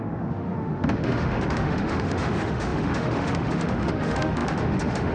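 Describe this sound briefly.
Building implosion: a continuous heavy rumble of the tower coming down.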